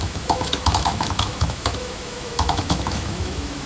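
Computer keyboard typing: irregular flurries of keystroke clicks, most in the first second and a half and another quick run a little past halfway.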